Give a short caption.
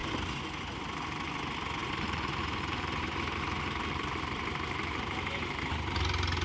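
Tractor diesel engines running under load as a Sonalika 60 and another tractor pull against each other back-to-back.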